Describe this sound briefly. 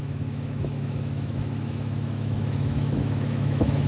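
Malibu towboat's inboard engine running at a steady speed, a low steady drone under the hiss of the churning wake and wind, growing gradually louder.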